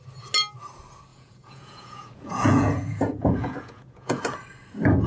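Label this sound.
hand tools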